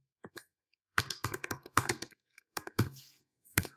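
Typing on a computer keyboard: a quick run of key clicks in small clusters, starting about a second in and going on almost to the end, as a short line of code is typed.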